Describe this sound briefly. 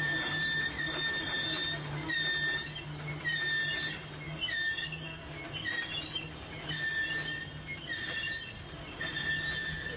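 Norfolk Southern freight train's wheels squealing as the cars roll past, over a low steady rumble.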